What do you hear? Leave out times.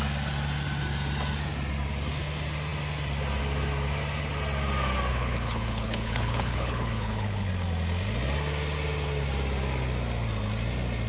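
Komatsu D20P crawler dozer's diesel engine running hard, its note sagging and recovering several times as the blade loads up.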